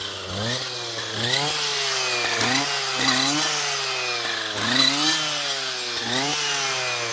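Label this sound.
brushcutter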